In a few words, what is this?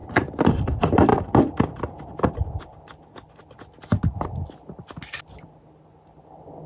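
balloon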